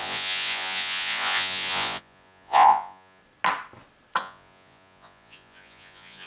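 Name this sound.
air blow gun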